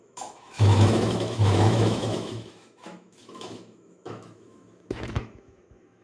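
Durby sewing machine stitching in one run of about two seconds, then stopping. A few clicks and knocks follow, the loudest about five seconds in.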